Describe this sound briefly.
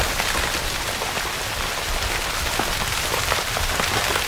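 Steady rain falling on a tent's fabric: a dense, even hiss of countless small drop impacts.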